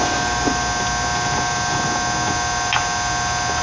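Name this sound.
MAP sensor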